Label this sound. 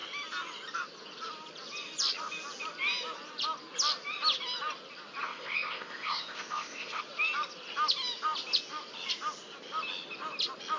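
animal calls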